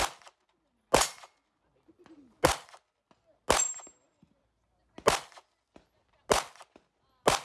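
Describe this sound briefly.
Rifle shots from an M1 Garand converted to .308 ("Mini G").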